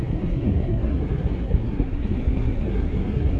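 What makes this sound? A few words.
wind noise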